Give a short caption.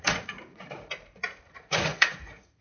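Rod table hockey in play: the rods being pushed and twisted, and the plastic players and puck clacking against each other and the boards in irregular sharp knocks.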